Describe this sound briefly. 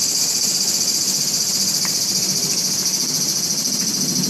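A steady, fast-pulsing high trill of insects, fading slowly.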